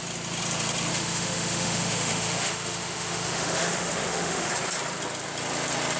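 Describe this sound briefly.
Craftsman 24-inch two-stage snowblower's 5 hp Tecumseh single-cylinder engine running steadily while the machine drives itself across the pavement.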